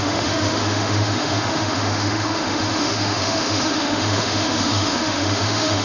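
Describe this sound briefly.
Mango pieces sizzling in hot mustard oil in a steel kadai, stirred with a steel spatula.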